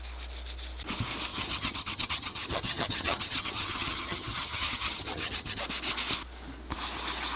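A gloved hand rubbing leather cream into an oiled-leather boot upper, a rapid run of rubbing strokes that stops for a moment about six and a half seconds in.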